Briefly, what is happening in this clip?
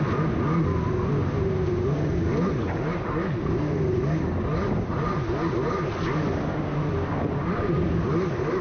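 Jet ski engine running under way, its pitch wavering up and down as the throttle and load change, over a steady rushing noise.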